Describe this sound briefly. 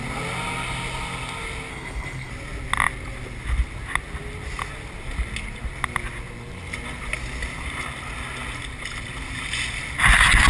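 Jet ski engines running on a lake: a passing jet ski's engine rises and falls in pitch.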